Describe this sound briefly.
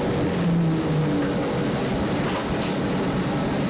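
Inside a moving GM New Look trolleybus with Brown Boveri electric propulsion: steady road and body noise, with a faint whine from the electric drive that shifts in pitch now and then.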